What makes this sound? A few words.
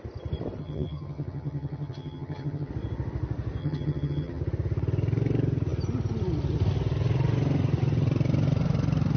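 motorcycle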